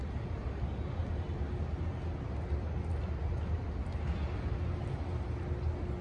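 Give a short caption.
Steady low rumble of city street traffic.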